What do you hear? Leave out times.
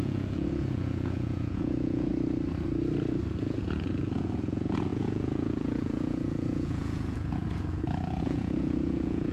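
Honda CRF250F trail bike's single-cylinder four-stroke engine running under way, its revs rising and falling, with clattering and scraping from riding over a rough dirt trail.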